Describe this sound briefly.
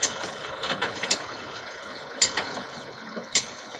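Diesel engines of the backhoe loader and tractors running.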